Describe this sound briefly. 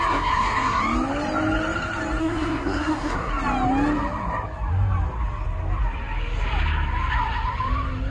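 Dodge Challenger Hellcat's supercharged V8 revving up and down again and again while its rear tyres screech and spin through donuts.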